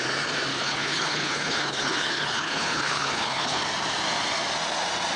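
Pulling tractor's engine running flat out under load, a loud steady noise, which drops off sharply near the end as the throttle is let off.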